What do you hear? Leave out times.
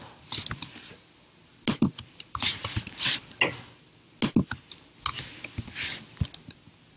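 Computer keyboard typing and clicks, in irregular short runs with brief pauses between them.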